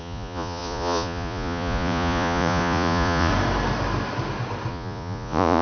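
A road vehicle going by, a low rumble that swells for a few seconds and then fades, with a sharp click and a short rattle near the start. Just before the end the sound cuts abruptly to a louder steady hum.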